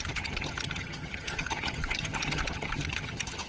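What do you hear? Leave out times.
A horse cantering, heard from the rider's helmet camera: wind buffeting the microphone over hoofbeats, with dense pattering of rain on the camera.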